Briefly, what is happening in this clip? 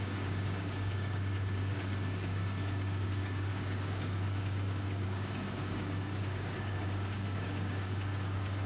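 Fishing boat's engine running steadily under way: a deep, unbroken drone with a steady hiss of rushing water and wind over it.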